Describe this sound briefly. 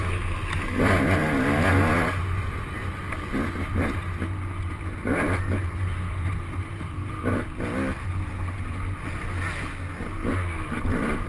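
Dirt bike engine revving up and down under hard riding over rough trail.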